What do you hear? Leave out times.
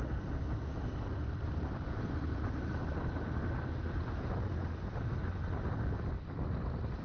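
Motorcycle running at highway speed and picking up pace, its engine a steady low rumble under wind rushing over the microphone.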